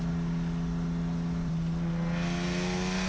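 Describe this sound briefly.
Turbocharged BMW E46 330ci's M54 straight-six accelerating hard, heard from inside the cabin. The engine rises in pitch through several pulls and drops sharply at each gear change, with a hiss over the top during some of the pulls. It is running on a fresh tune for its new PMAS mass air flow sensor.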